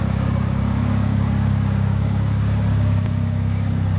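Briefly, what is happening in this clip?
Mitsubishi Lancer Evolution VIII GSR's turbocharged 4G63 inline-four, fitted with Tomei camshafts and an aftermarket muffler, idling steadily.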